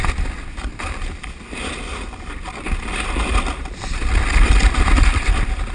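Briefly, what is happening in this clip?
Wind rushing and buffeting over the action camera's microphone while sliding fast down a packed snow slope, with the hiss and scrape of the run over the snow.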